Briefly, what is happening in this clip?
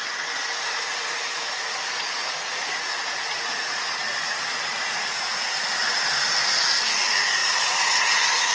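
OO gauge model train running round the layout: a steady whirr of the locomotive's small electric motor with the coaches' wheels running on the track.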